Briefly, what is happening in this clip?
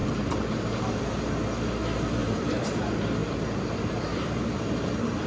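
Steady low mechanical hum of running refrigeration machinery, with no clear rise or fall.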